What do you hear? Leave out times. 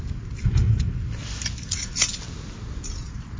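Small clicks and rustles of ice-fishing tackle being handled, over a steady low rumble.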